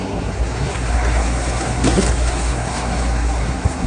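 Outdoor background with a low wind rumble on the microphone and one short bird call about two seconds in.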